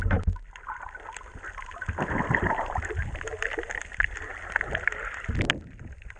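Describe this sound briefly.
Water sloshing and rushing around a submerged camera, heard muffled underwater.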